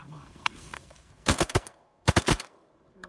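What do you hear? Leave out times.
Duck hunters' shotguns firing in rapid volleys, about fifteen sharp shots in quick clusters with short pauses between them.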